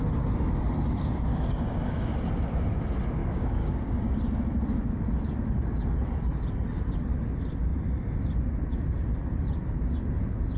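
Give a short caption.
Freight train of boxcars and refrigerator cars rolling past at steady speed.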